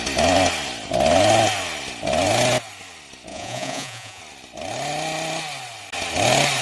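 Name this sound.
chainsaw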